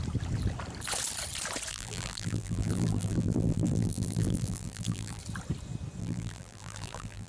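A hooked pike thrashing and splashing at the surface of shallow water, in bursts about a second in and again around four seconds in. Wind rumbles on the microphone throughout, and the splashing dies down near the end as the fish is lifted out.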